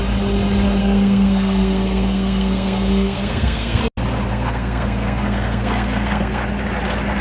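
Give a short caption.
Diesel engine of a concrete pump truck running at a steady speed while concrete is pumped through the boom hose into the footing forms.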